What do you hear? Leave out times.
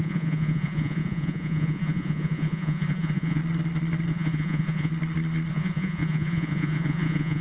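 Onboard sound of an FPV tricopter in flight: its three brushless motors and propellers give a steady, loud hum with a rough, gusty rumble of wind on the camera's microphone underneath.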